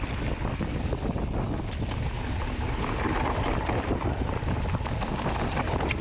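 Wind buffeting the microphone over the rumble of a mountain bike's tyres on a dry dirt trail at speed, with many small clicks and rattles from the bike over the bumps.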